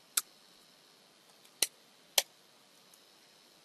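Three separate, faint computer keyboard keystroke clicks, the first near the start and the last two about half a second apart.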